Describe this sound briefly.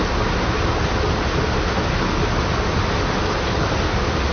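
Steady rushing of falling water, an even noise with no break or change.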